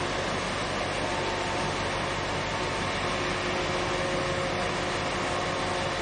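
Steady rumbling hum of a large container ship's machinery as the vessel passes close by, with a few faint steady tones over an even wash of noise.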